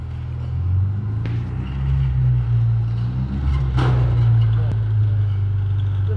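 Off-road vehicle's engine running steadily at low revs as it crawls down a rocky trail, with a sharp knock about halfway through.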